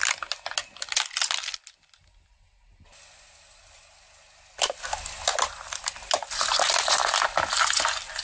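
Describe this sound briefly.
Plastic toys and a drink can cracking and crunching as a car tyre rolls over them.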